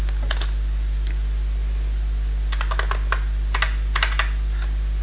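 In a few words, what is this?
keyboard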